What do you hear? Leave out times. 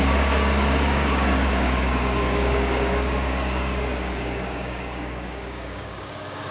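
New Holland tractor's six-cylinder diesel engine running steadily as it pulls a silage wagon, the pitch wavering slightly.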